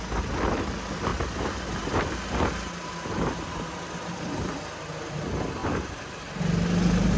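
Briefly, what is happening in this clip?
A car running, with scattered knocks and rattles.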